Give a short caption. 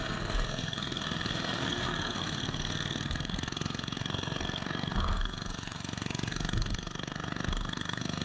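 Riding lawn mower engine running through short upright straight exhaust stacks, heard up close from the driver's seat, with other mower engines around it. Several sudden thuds break in as the mowers bump and ram into each other.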